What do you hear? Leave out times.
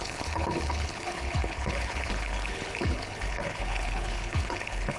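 Kofta meatballs sizzling in butter and oil in a frying pan while they are turned one by one, with a metal fork and spoon clicking and scraping against the pan many times over the steady sizzle.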